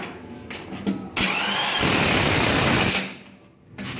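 Impact wrench running in one loud burst of about two seconds, starting just over a second in after a brief blip, as it tightens the wheel nuts of a tractor tyre.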